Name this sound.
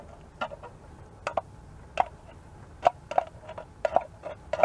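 tin can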